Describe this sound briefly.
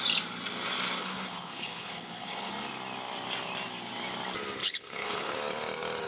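A small engine or power tool running loudly.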